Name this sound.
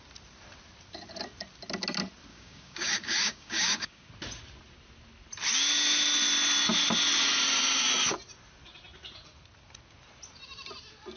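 cordless drill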